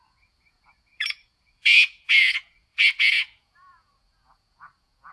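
Black francolin calling: one short note, then four loud, harsh notes in two quick pairs, followed by a few faint short chirps.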